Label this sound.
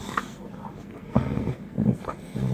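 dog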